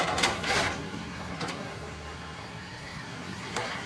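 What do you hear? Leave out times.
Hitachi Zaxis 200 excavator's diesel engine running under working load, with scattered clanks and knocks as the bucket digs through earth and debris.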